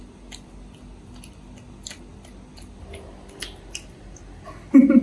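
A baby macaque chewing and nibbling soft steamed lotus seeds: faint scattered clicks and small mouth smacks. Near the end, a short loud burst of a voice.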